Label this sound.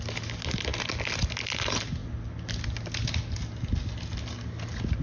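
plastic bag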